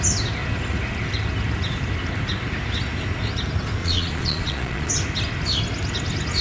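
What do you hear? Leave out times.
Small songbirds around a backyard seed feeder calling.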